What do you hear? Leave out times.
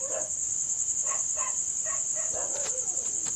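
Steady high-pitched insect chirring.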